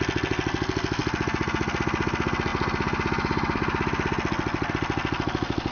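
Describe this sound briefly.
Motor Sich walk-behind tractor's engine running steadily as the machine drives along.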